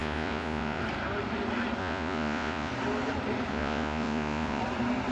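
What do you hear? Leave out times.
A pack of street stock race cars running hard on a dirt speedway oval. The mass of engines goes on loudly and without a break, swelling and easing as the cars go through the turns.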